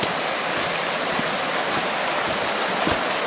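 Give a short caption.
Steady rushing water noise.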